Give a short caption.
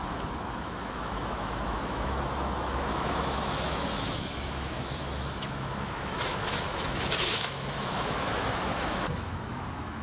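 Steady road traffic on a dual carriageway: tyre noise and engine hum of passing cars and buses.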